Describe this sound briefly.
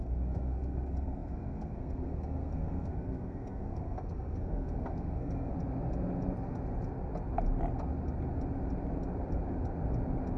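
Car driving, heard from inside the cabin: a steady low rumble of engine and tyre noise.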